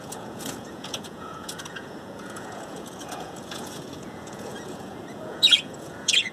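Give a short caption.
Budgerigars chirping in an aviary: a constant background of chatter broken by clusters of sharp, high chirps.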